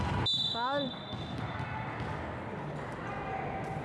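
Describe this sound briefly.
A basketball being dribbled on a hardwood gym floor.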